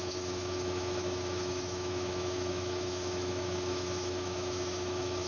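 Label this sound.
lathe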